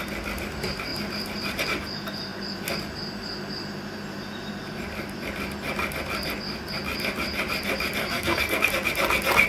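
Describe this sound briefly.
Saw blade of a Leatherman Super Tool 300 EOD multi-tool cutting a metal tube held in a bench vise.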